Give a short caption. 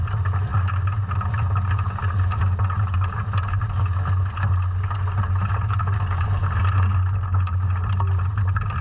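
Muffled underwater noise of a sea scallop dredge under tow: a steady low drone with a rushing band of water noise above it and a few faint scattered clicks.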